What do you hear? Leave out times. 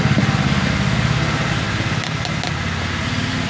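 A motor vehicle engine running.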